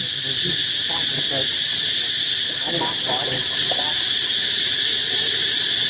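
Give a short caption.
Steady high-pitched insect chorus that carries on without a break, with faint, scattered short sounds at lower pitch in several brief clusters.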